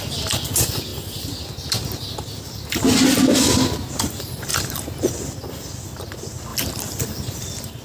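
Close-up eating sounds: scattered wet mouth clicks and chewing on barbecued pork. About three seconds in comes one loud breath blown out through pursed lips, and near the end a bite into a piece of pork.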